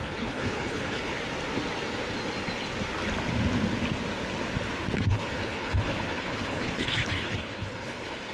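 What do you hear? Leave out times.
Small rocky creek running over a riffle: a steady rush of water.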